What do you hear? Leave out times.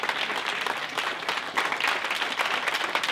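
Audience applauding.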